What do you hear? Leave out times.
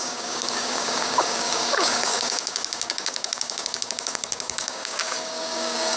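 Small hatchet working a stick of wood on a wooden chopping block.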